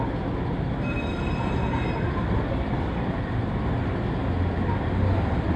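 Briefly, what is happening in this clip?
San Francisco Muni Breda light-rail car pulling out and rounding a curve in the street track: a steady rumble of the car and its wheels on the rails, with short high wheel squeals on the curve.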